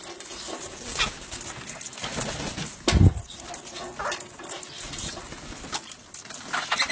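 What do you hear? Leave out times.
Wild parrots at a hand-held feeding bowl.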